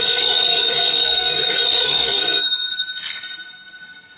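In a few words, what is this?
telephone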